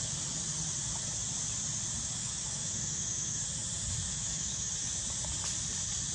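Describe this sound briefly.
A steady, high-pitched drone of forest insects, even and unbroken, over a low rumble.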